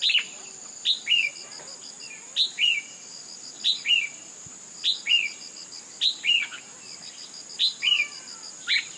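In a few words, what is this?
bulbul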